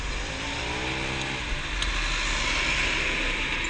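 A large cargo truck passing close by on the road, its engine drone rising and then falling in pitch as it goes past, over a low steady rumble.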